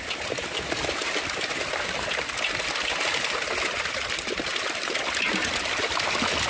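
Live fish packed in a seine net in shallow pond water, splashing and flapping with a steady trickling patter of quick wet slaps as they are scooped out by hand; one sharper splash about three-quarters of the way through.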